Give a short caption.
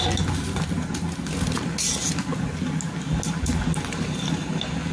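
Boiled rice sliding off a metal mesh strainer into a pot of syrup, with soft patters and a spatula clicking and scraping against the strainer.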